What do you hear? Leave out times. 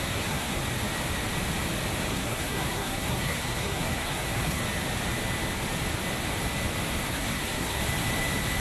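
Steady rushing hiss and roar of robotic paint spraying in a car-body spray booth, from the rotary bell atomizers and the booth airflow.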